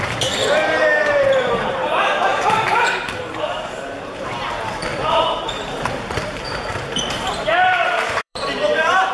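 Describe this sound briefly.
Indoor basketball game sounds echoing in a large hall: the ball bouncing on the hardwood floor, with players' and onlookers' shouts and voices.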